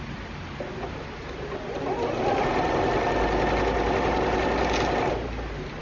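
Electric sewing machine stitching patchwork quilt pieces. It runs quietly at first, gets much louder from about two seconds in, and eases off again near the end.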